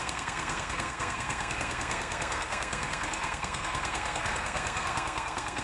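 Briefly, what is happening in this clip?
Diesel engine of a new concrete mixer running steadily with a fast, even clatter, turning the empty drum.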